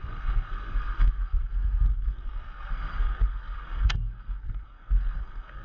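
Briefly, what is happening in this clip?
Wind rushing and buffeting on a helmet-mounted action camera during a fast downhill mountain-bike run, with the bike rattling and knocking over the rough dirt trail.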